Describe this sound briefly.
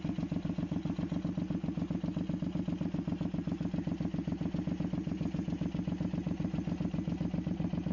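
Suzuki Boulevard M109R cruiser's big V-twin, fitted with swept chrome aftermarket pipes, idling steadily with an even pulse.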